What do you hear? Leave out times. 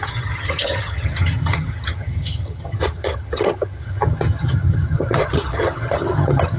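Irregular clicks, taps and rustles of hands handling the plastic parts and rubber hoses under a motorcycle's seat, with a few sharper knocks.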